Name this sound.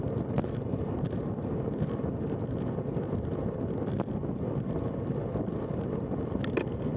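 wind noise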